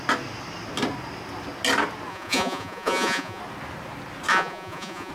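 A metal ladle stirring chicken in boiling adobo sauce in a metal wok, clacking and scraping against the pan about six times at uneven intervals, the loudest knock a little past halfway.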